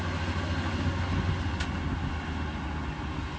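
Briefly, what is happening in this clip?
Kubota DC35 rice combine harvester running steadily while cutting and threshing, a continuous low engine drone.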